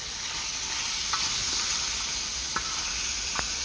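Pieces of grass carp and silver carp sizzling in hot oil on the steel disc of a Firedisc cooker, a steady frying hiss with a few small pops.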